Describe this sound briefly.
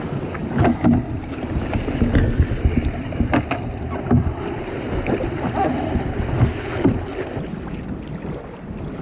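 Sea water slapping and splashing around a fishing kayak, with wind buffeting the microphone.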